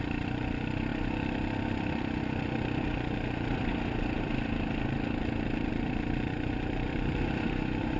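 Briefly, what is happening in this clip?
Honda ATV's single-cylinder engine running steadily at a constant trail speed, heard from the rider's helmet.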